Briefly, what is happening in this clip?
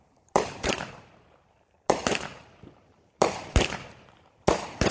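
Aerial fireworks going off shot after shot.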